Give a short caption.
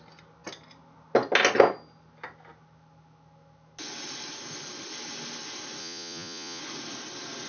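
Hammer strikes on steel machine parts: two quick runs of about eight sharp, ringing blows each, with scattered clinks of metal parts between them.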